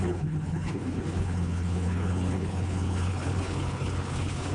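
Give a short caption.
Heavy diesel engines of a Tata tipper truck and a wheel loader running hard under load as the loader pushes the stuck truck through soft sand. The engine note holds steady.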